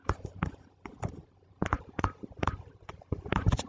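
Stylus tapping on a tablet screen while writing a word by hand: a string of short, sharp, irregularly spaced clicks.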